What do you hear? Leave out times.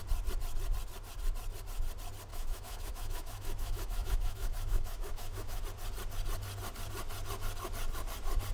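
Bahco Laplander folding saw cutting through a piece of green sweet gum branch about three inches thick. The blade cuts on both the push and the pull, giving a fast, even run of rasping strokes.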